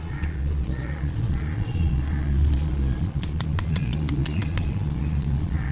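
Close rustling, crinkling and small clicks of wrapped stick lollipops being picked up and handled in the fingers, over a steady low background rumble.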